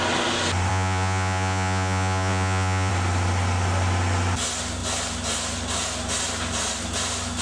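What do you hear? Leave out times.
Railway sounds: a steady low drone from trains at a station, with a diesel railcar going by close.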